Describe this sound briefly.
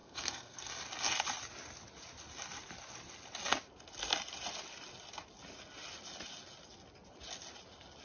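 Clear plastic stretch wrap being pulled, torn and crinkled off long metal roofing trim, in irregular crackling rips with a few sharper snaps.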